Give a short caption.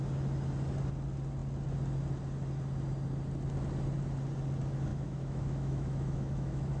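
Helicopter in steady cruising flight: engine and rotor noise running loud and unchanging, a strong steady low hum over a wide rushing noise.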